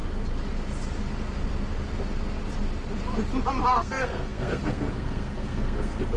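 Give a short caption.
Bus engine and road noise heard from inside the cabin: a steady low rumble as the bus moves slowly.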